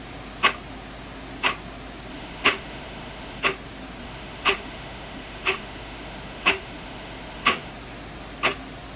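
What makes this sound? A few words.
wall clock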